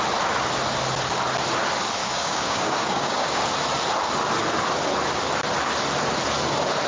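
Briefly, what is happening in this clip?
High-pressure car wash wand spraying water over a soapy car, a steady rushing noise of the jet and spray striking the bodywork.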